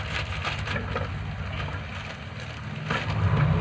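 Clear plastic bag filled with bait dough crinkling as it is twisted shut and tied. Underneath there is a low steady rumble that grows louder about three seconds in.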